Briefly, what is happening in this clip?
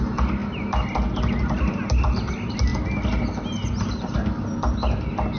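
Typing on a Mac laptop keyboard: irregular soft keystroke clicks with occasional louder taps, while birds chirp in the background.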